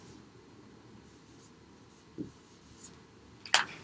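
Dry-erase marker writing faintly on a whiteboard, with a short sharp click near the end.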